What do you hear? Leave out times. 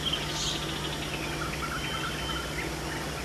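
Forest ambience: many birds chirping and calling in short, overlapping phrases over a steady background hiss and a low hum.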